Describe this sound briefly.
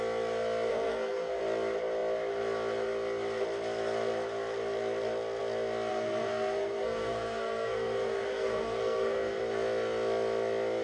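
Benchtop scroll saw running steadily while cutting 5 mm plywood.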